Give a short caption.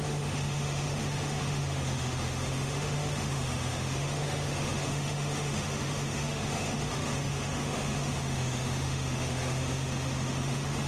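Diesel engine of a Liebherr R984C hydraulic mining excavator running steadily while it digs, a constant deep drone whose pitch wavers slightly.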